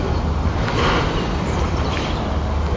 Bradford Peverell, Dorset, UK - Walking Meditation
A short walking meditation ending at 'Being Peace' cottage, New Barn Field Centre, near Dorchester whilst on a weekend retreat. Wind noise intentionally recorded to add to the sense of place. Binaural recording using a matched pair of Naiant X-X microphones attached to headphones.
25 April 2015, 14:30